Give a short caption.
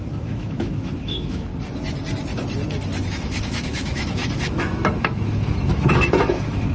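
Small crackles and clicks from a hot dosa griddle as toppings are scattered over the dosas, over a steady low hum of street traffic.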